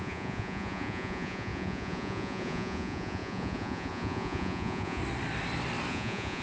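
City street traffic: a steady low hum of car engines on the road alongside.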